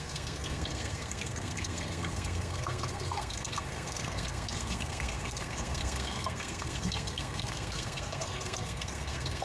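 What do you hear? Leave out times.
Small water fountain trickling and dripping, with scattered short plinks of drops.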